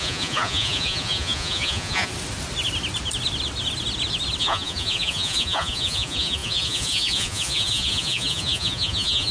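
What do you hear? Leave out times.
A brood of young chicks peeping continuously: many rapid, high-pitched peeps overlapping.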